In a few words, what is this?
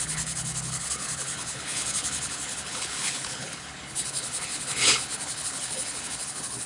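colored pencil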